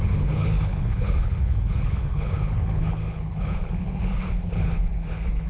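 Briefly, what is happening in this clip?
A vehicle engine rises in pitch as it accelerates.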